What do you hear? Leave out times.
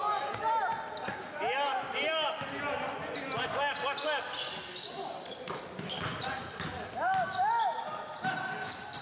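Indoor basketball game heard from courtside: players and onlookers talk and shout over the thud of a basketball bouncing on a wooden gym floor, all echoing in a large hall.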